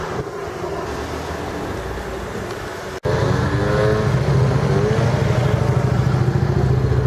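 Vehicle engines in street traffic: a moderate engine hum, then, after a cut about three seconds in, a louder, steady engine note with a brief rising rev just after the cut.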